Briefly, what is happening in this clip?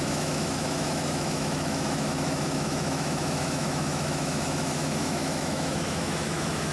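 John Deere 6090HF485 inline six-cylinder diesel engine of a Magnum MMG320 generator set running steadily inside its sound-attenuated enclosure, driving the generator, which is putting out voltage.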